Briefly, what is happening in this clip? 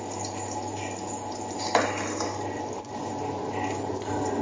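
Chopped onions sautéing in an aluminium pot, stirred with a wooden spoon that knocks against the pot now and then.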